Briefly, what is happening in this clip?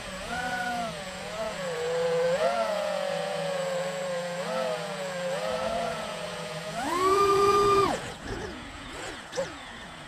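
FPV quadcopter's brushless motors and propellers whining, the pitch rising and falling with the throttle.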